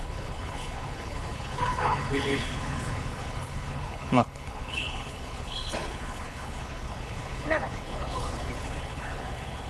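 Steady low rumble of vehicle engines and traffic, with voices talking in the background and a short sharp rising sound about halfway through.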